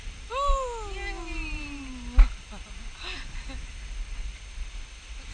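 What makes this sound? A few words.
voice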